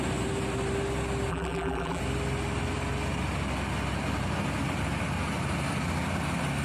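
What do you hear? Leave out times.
Road traffic on a steep climb.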